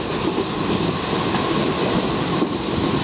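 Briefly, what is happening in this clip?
Passenger train running at full speed, heard from the coach doorway: a steady rumble with wheel clatter over the rail joints.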